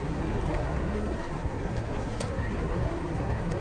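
Steady drone of a semi truck's diesel engine and road noise, heard inside the cab while cruising at highway speed.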